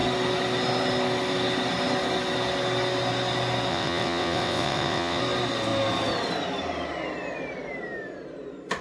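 Eureka bagless upright vacuum running steadily with a high whine, then switched off about six seconds in, its motor winding down with a falling whine. A single sharp click comes near the end.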